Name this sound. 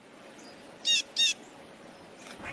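blue jay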